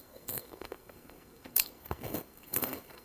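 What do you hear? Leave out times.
Crunching and chewing of Flamin' Hot Cheetos, in several bursts of crisp crackling bites with quieter stretches between.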